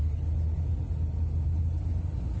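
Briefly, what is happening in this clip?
Camper van driving, heard from inside the cab: a steady low rumble of engine and road noise.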